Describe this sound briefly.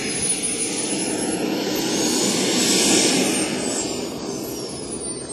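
Radio-controlled model jet flying past.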